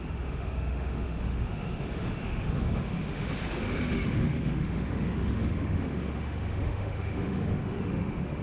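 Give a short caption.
City street traffic noise: a steady low rumble with a faint, thin high whine held over it.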